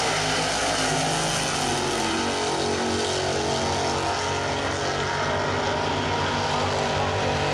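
Two drag-racing cars, a 1937 Chevy gasser and a Chevrolet El Camino, running flat out down the drag strip: a loud, continuous engine din whose notes shift in pitch as the cars accelerate away.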